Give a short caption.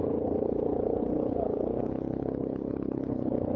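Yamaha Grizzly ATV's single-cylinder engine running steadily as it rides over a rocky dirt trail.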